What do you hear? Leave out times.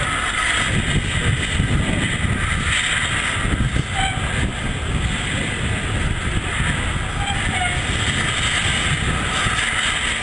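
A steam locomotive running slowly tender-first into a station platform with its train, a steady rumbling noise throughout.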